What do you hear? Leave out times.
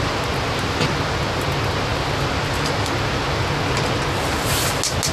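Wood fire crackling with scattered sharp pops over a steady low rumble.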